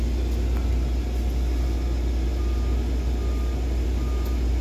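Excavator's diesel engine running steadily, a low drone heard from inside the cab. About two seconds in, a reversing alarm starts beeping, a little more than one beep a second.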